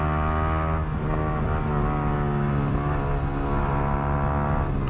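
Yamaha R15 V3's single-cylinder engine through a chopped Akrapovic exhaust, running at a steady cruise under light throttle. Its note changes about half a second in, then holds and climbs slightly.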